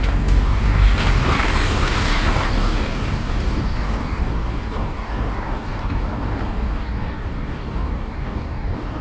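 A vehicle passes on a rain-wet street: its tyre hiss swells about one and a half seconds in and fades away, over a steady low rumble of city traffic.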